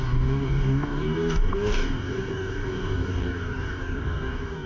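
Honda CB400 Super Four's inline-four engine running at low, fairly steady revs as the bike rolls along slowly, with a few light clicks in the first couple of seconds.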